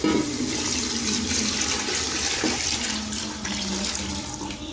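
Water and meat stock poured in a stream into a pot of browned meat and masala, splashing onto the meat; the pour starts just after the beginning with a splash and tails off near the end.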